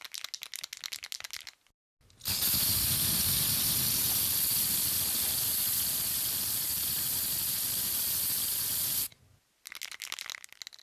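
Aerosol spray-paint can: the mixing ball rattles as the can is shaken, then a steady spray hiss lasts about seven seconds, then a shorter spell of rattling comes near the end.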